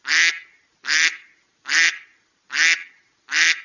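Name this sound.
duck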